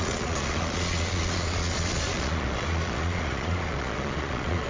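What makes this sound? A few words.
steam iron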